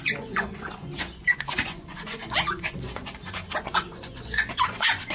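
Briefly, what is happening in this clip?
Small shaggy dog whining in short high cries and sniffing quickly as it reaches for a baby chick.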